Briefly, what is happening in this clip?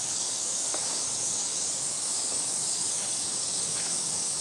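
Steady high-pitched hiss of insects, typical of summer cicadas, with a few sharp wooden knocks as a heavy log chair seat is tipped and rolled on a log roller.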